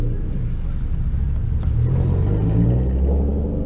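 Infiniti cars driving slowly past, their engines and exhausts running with a deep rumble that rises a little in pitch about halfway through as one pulls away.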